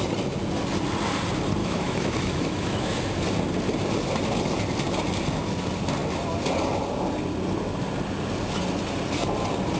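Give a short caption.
Heavy scrapyard demolition machine running under load while its jaws tear and crush the metal body of an old box truck. A steady engine drone sits under dense crunching and creaking metal.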